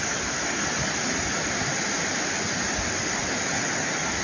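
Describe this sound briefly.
Steady rushing of a river in flood: a strong current of muddy water churning through rapids.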